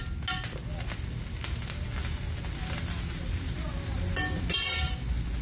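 Cooked rice sizzling with a steady light hiss as it is spooned out of a bowl onto a hot flat-top griddle, with sharp clinks in the first half-second and a louder clatter near the five-second mark.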